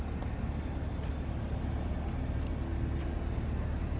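A steady low rumble that holds even throughout, with no sudden events.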